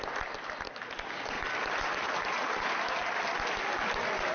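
Audience applauding, the clapping starting sharply and building over the first two seconds into steady applause.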